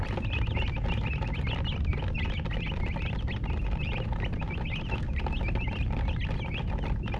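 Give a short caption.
A flock of young chicks peeping continuously, many short high chirps overlapping into a steady chorus.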